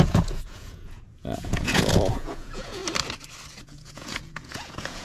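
Handling noise: rustling and scuffing as gear in the cab is moved about, with a few sharp clicks and knocks.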